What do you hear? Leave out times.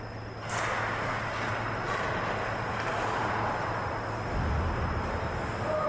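Indoor ice rink during a hockey game.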